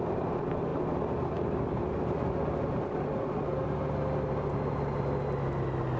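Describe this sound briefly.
Honda Gold Wing motorcycle engine running steadily while cruising, under a haze of road and wind noise.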